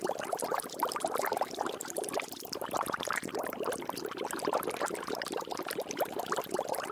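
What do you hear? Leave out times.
Water splashing and bubbling steadily: a dense stream of small liquid plops and splashes, swelling and easing now and then.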